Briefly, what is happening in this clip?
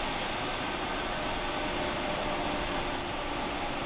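Airbus Helicopters H135 (EC135) air ambulance on the ground with its main rotor turning, its twin turboshaft engines running at idle: a steady turbine whine over the rush of the rotor and the Fenestron tail fan.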